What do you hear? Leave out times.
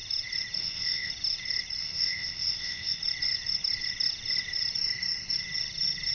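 A chorus of night insects, crickets among them, with several calls overlapping.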